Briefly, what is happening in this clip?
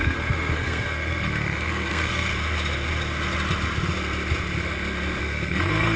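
Small single-cylinder ATV engine running under way on a rough dirt road.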